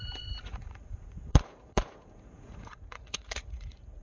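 A shot timer's start beep, one steady high tone about half a second long, then two handgun shots about half a second apart. Several fainter sharp cracks follow about a second later.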